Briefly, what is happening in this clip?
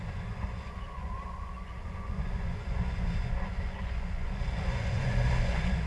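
Wind rushing over the camera microphone of a paraglider in flight, a steady low rumble broken by about eight sharp knocks.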